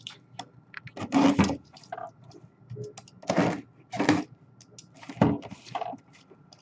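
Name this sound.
shrink wrap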